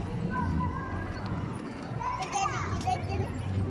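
A young child's high-pitched voice babbling and squealing without words, busiest a little before the end, over a steady low rumble.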